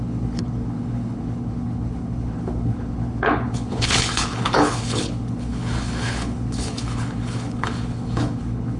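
Items being handled and set down on a wooden tabletop, with a printing pad slid into place: a cluster of knocks and scrapes about three and a half seconds in, then a few light taps, over a steady low hum.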